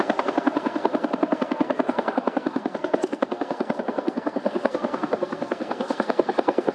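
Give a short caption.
Bell TAH-1F Cobra helicopter in display flight.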